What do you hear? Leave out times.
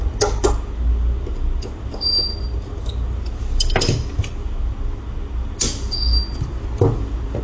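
Small clicks and taps from tools and phone parts being handled, over a steady low hum.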